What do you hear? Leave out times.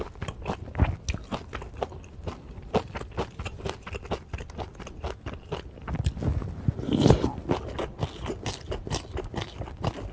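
Close-miked chewing of bulgogi, bean sprouts, glass noodles and kimchi: a dense run of sharp, crisp clicks of teeth and wet mouth noises.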